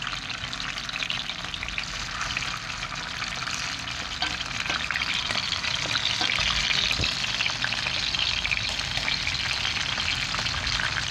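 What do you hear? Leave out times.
Whole mullet frying in hot oil in a pan.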